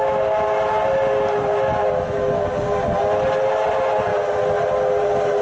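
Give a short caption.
Victorian Railways short-bell five-chime steam locomotive whistle blowing a series of blasts, several notes sounding together as one chord, with a hiss of steam.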